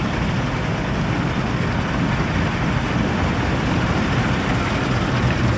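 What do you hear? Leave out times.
Deutz-Fahr Top Liner combine harvester running while harvesting oilseed rape: a steady low engine hum under the dense rushing noise of the cutting and threshing machinery.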